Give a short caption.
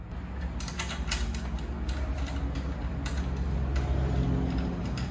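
Ratchet wrench clicking and metal clinking in short spells as bolts are run in and tightened, fastening a van passenger seat onto a swivel base, over a steady low hum.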